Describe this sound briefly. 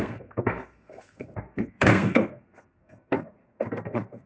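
Snap-fit plastic cover in an Arçelik refrigerator being knocked and pressed into its clips by hand. It makes a run of plastic clacks and clicks, with three louder knocks.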